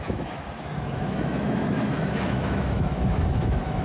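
Front-loading garbage truck's diesel engine revving louder about a second in as its hydraulic front forks raise the container over the cab, with a few metal knocks.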